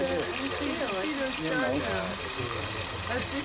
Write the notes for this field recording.
Meat sizzling on the fire, chatter around the fire.